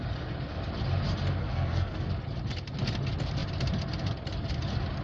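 Classic Lada Zhiguli four-cylinder carburettor engine, just caught on choke in a cold start, running unevenly at low revs. It is an engine only just thawed after water froze in its block, and it starts but will not keep running.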